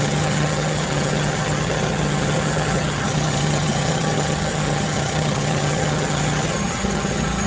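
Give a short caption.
Petrol engine of a home-built log bandsaw running steadily under load as the band blade saws through a log of wild service tree, one of Europe's hardest woods.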